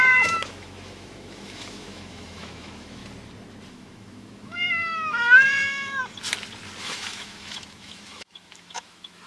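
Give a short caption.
Domestic cat meowing loudly in a soft carrier bag in a car, about eight long, drawn-out meows with pauses between them. It is the distress crying of a cat that hates car rides.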